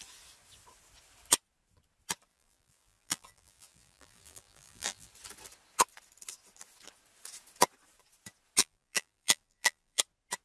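Cleaver chopping on a thick round wooden chopping block: single chops spaced about a second apart, then a quick even run of six chops at about three a second.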